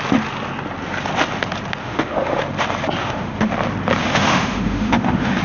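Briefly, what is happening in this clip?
Metal digging spade chopping and scraping into dry, crumbly paddy soil and crunching through straw stubble, in irregular sharp strokes.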